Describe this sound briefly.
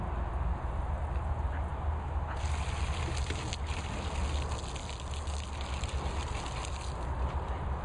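Water spraying with a steady hiss over a low rumble, with a few faint short clicks.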